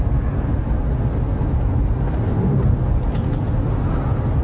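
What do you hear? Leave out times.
Car cabin road noise.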